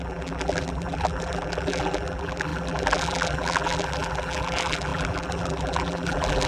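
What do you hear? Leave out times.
Dry bagged concrete mix pouring out of a paper sack into a wooden form over rocks.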